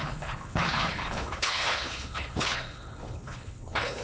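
Tubular steel gate clanking and scraping as it is handled, with three sharp metal knocks in the first three seconds.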